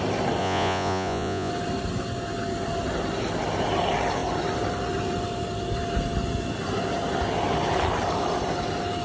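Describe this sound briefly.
Carpet extractor's vacuum motor running steadily with a constant whine as its wand sucks water out of a soaked shag rug.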